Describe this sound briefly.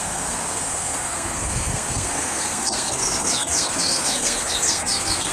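Rural outdoor ambience: a steady high insect drone.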